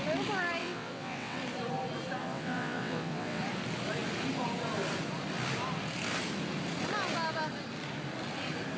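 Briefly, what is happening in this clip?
Several four-stroke dirt bike engines running and revving in a race, mixed with crowd voices throughout.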